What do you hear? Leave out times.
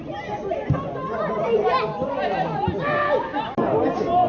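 Several voices of players and spectators calling out and chattering over one another at a football pitch.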